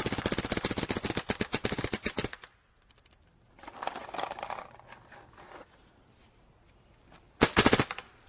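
Dangerous Power G3 paintball marker firing a rapid, continuous stream of shots that stops about two and a half seconds in. A softer noise follows, then two short bursts of rapid fire near the end.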